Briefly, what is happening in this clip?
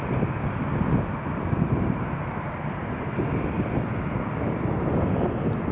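Jet engines of a Boeing 787-8 Dreamliner climbing out after takeoff, heard from behind as a steady, low rumble. The engines are Rolls-Royce Trent 1000 turbofans.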